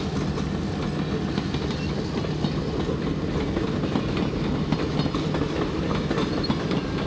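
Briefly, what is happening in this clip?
HO scale model freight train rolling past, its metal wheels clicking rapidly and steadily over the track joints.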